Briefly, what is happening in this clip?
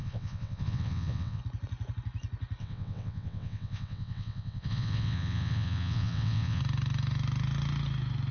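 ATV (quad bike) engine running.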